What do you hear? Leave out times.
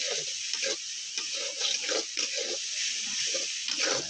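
Food sizzling in a hot wok while a metal spatula scrapes and clinks against the pan as it is stirred.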